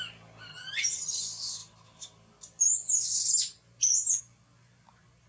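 Baby macaque crying: a few short whimpers, then high-pitched screams in three bouts, the loudest about two and a half seconds in.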